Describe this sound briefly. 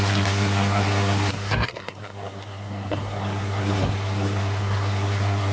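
Loud, steady low electrical hum.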